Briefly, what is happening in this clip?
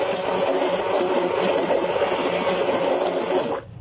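Countertop blender crushing Oreo biscuits in milk.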